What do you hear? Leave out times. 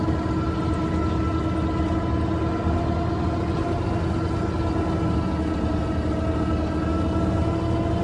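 IMT 533 tractor's three-cylinder diesel running steadily under load while its PTO drives a Panex AGM flail mulcher shredding the orchard grass: a constant drone with a steady high whine over it.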